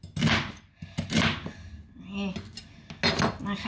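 Chef's knife chopping through crispy pork belly onto a plastic cutting board: two crunchy cuts about a second apart.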